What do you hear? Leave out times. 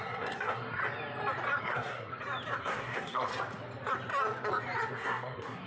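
A flock of young Aseel and Shamo chickens clucking and calling all at once, with sharp bursts of wing flapping as they jump up in a scramble.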